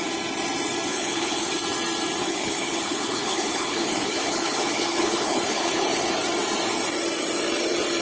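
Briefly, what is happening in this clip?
Piranha PVC-4005 12-volt car hand vacuum running steadily with a constant motor whine, its crevice nozzle sucking at grit and dirt on a rubber floor mat.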